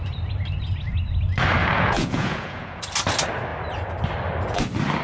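Shotgun shots at a clay target: two sharp reports about two and a half seconds apart, the first the loudest, with two fainter shots close together between them.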